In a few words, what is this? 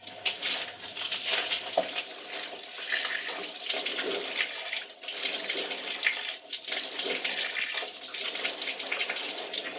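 shower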